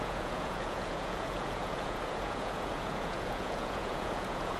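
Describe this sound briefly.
Steady rushing noise like running water, even throughout, with no separate splashes, blows or calls standing out.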